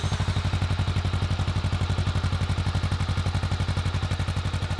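Honda Rebel 500's 471 cc parallel-twin engine idling through its stock muffler, a steady, even low pulsing. It is the bike's quiet factory exhaust note, which the owner finds not loud enough.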